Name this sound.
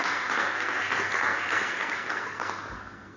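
applause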